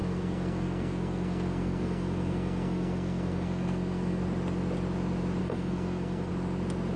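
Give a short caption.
Caterpillar diesel engine of a Kenworth W900 semi truck running at a steady idle, left running after a fuel filter change to clear air from the fuel system.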